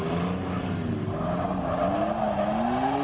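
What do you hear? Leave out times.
Cars drifting on tarmac: engines revving up and down in quick waves as the throttle is worked through the slides, with tyre squeal coming and going.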